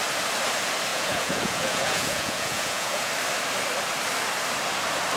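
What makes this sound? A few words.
fire hose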